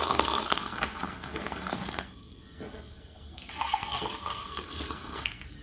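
Hot milk coffee poured in a thin stream from a steel pan into a ceramic mug, a faint splashing trickle. It stops about two seconds in and picks up again, more softly, a second or so later.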